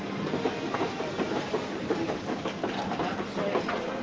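Steady mechanical rumble of a London Underground station, with a continuous low hum and scattered faint clicks and clatters from escalator and rail machinery.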